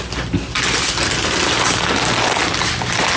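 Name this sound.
plastic packaging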